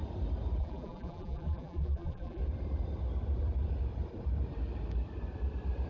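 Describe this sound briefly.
Electric metro trains on São Paulo Metro Line 3.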